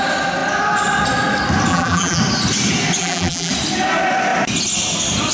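Basketball game on a hardwood court: the ball bouncing and players' voices, with an abrupt break in the sound about four and a half seconds in.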